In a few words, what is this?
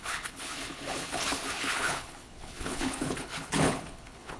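backpack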